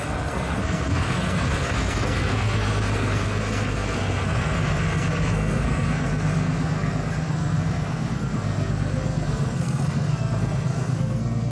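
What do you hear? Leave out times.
A vehicle engine running steadily.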